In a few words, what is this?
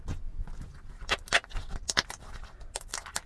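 slime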